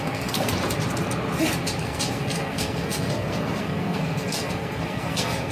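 Dogs moving about on a wooden plank floor, their claws clicking lightly, over a steady low hum; one brief sharp sound about one and a half seconds in.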